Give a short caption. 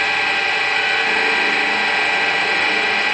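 Metal lathe running under CNC control while turning a test part: a steady spindle hum with several constant whining tones.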